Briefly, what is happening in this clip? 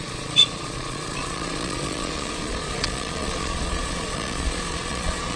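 Motorcycle engine running steadily while riding.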